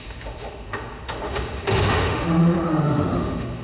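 Rear deck lid of a 1988 Pontiac Fiero being opened: a few light clicks, then a sharp clunk about two seconds in as the latch lets go and the lid is raised, echoing in the parking garage.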